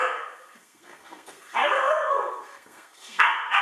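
Five-month-old Siberian husky puppy barking in play: one loud bark at the start, another about two seconds in, and two quick ones near the end.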